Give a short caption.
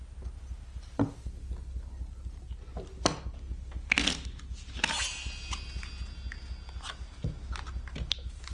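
Poker chips clicking and playing cards being handled on a felt table: scattered small clicks and a few brief rustles over a steady low hum.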